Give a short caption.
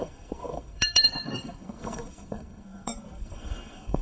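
A concrete garden-box panel being handled and set onto the wooden blocks of a test rig: scattered knocks, taps and scrapes of concrete against wood and concrete.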